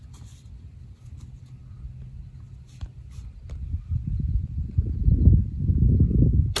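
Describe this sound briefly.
Slingshot shots.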